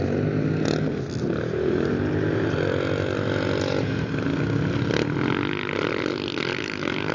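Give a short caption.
Several ATV (quad bike) engines racing, their pitch rising and falling again and again as riders accelerate and back off. Short sharp knocks sound here and there.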